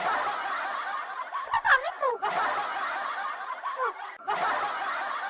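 A crowd laughing, like a recorded audience laugh track, in three bursts with brief gaps. A single voice glides in pitch in the gaps.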